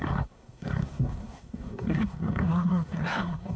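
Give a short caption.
Pigs grunting and squealing, call after call with little pause.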